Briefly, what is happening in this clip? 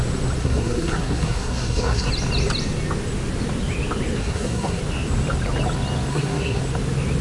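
Outdoor lakeside ambience.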